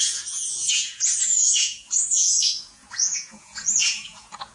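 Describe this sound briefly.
Young long-tailed macaque squealing.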